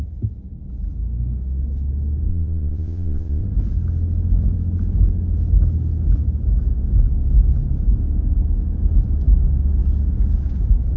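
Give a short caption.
Car road noise heard from inside the cabin.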